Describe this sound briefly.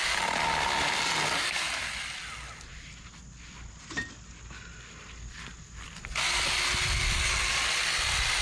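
Battery-powered Saker 4-inch mini electric chainsaw running and cutting through thin dead branches, louder and harsher each time the chain bites.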